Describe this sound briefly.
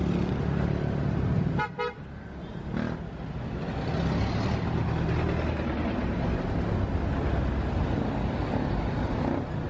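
Steady street traffic rumbling.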